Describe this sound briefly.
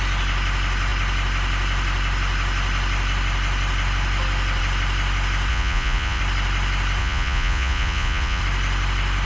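Ford 6.0 L Powerstroke V8 turbodiesel idling steadily while still cold, coolant at only about 100 degrees, running evenly.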